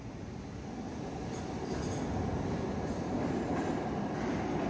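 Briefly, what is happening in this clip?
New York City subway trains on steel rails: a continuous heavy rumble.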